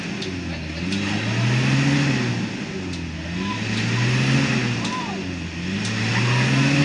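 A car engine revving up and easing off again and again, about every two and a half seconds, as the vehicle is rocked back and forth to free it from deep mud, its wheels spinning.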